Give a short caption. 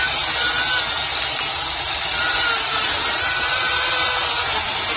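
Ryobi 40V battery chainsaw cutting into a tree trunk.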